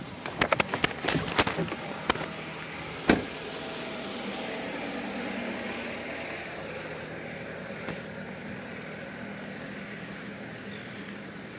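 Clicks and rattles, then a loud thump about three seconds in like a vehicle door shutting, followed by a steady hum of a vehicle engine idling.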